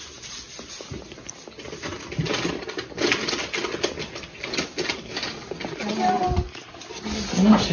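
Goats eating loose mineral from a plastic feeder: quick, irregular clicks and crunches as they lick and chew the granules.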